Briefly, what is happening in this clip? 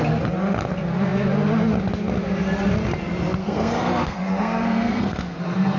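Rallycross Supercars accelerating out of a corner and away down the straight. The engines rev up and drop back with each gear change, with several sharp pops and crackles.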